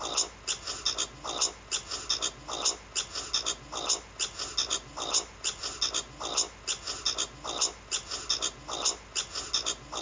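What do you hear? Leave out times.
Meerkat calling.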